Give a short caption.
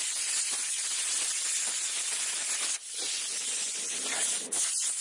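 Handheld plasma cutter cutting through rusty steel plate: a steady, loud hiss of the arc and air jet.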